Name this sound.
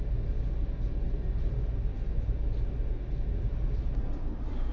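ship horn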